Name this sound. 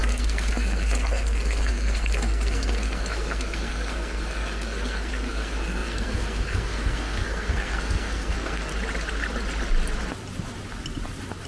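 stream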